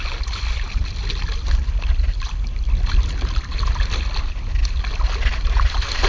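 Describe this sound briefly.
Water splashing and sloshing right beside a kayak as a hooked ray thrashes at the surface, in scattered short splashes over a steady low rumble.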